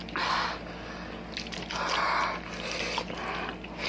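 Slurping and chewing of spicy instant noodles: two longer slurps, about half a second in and about two seconds in, a short one near the end, and wet chewing between.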